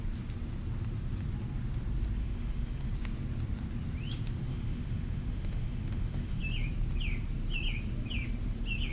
Soundscapes > Nature
Light spring rain and kids and birds MAY 13 2025 vTWO
A nice surprise for me while I was recording in a small, Midwestern USA town. A nice, light shower with small sprinkles supplementing the Robin singing. Occasionally, you will hear kids in the distance playing in a popular local park. The best part of this recording, I think, was when I was actually in the moment with my headphones on recording it. The light rain sprang up, and continued even with a majority blue sky! Hope you enjoy this natural, small-town peaceful soundscape. Recording done on Monday May 13, 2025 using the following equipment: Zoom F4 recorder Lom UsiPro Omnidirectional microphone with furry windscreen